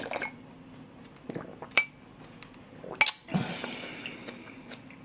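A spoon clinking against a ceramic soup bowl a few times, the bowl ringing briefly after the sharpest clinks, with a short sip of broth from the bowl at the start.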